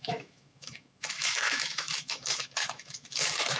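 Foil wrapper of an Upper Deck hockey card pack crinkling as hands tear it open and handle it, in short bursts with the longest stretch from just over a second in to nearly three seconds.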